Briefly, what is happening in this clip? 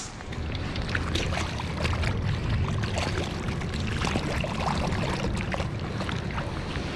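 Water sloshing and splashing as a freshly landed steelhead trout is rinsed by hand in shallow river water, over a steady low rumble of wind on the microphone.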